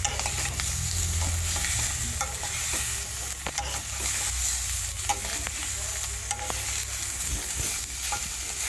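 Raw chicken and potato pieces sizzling in a hot kadai with no oil, stirred with a metal spoon that scrapes and clicks against the pan now and then.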